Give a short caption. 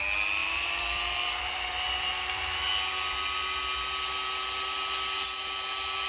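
Ryu RDG 3.2 mini die grinder switched on, spinning up to a steady high whine as its small disc grinds and trims the edge of a plastic part.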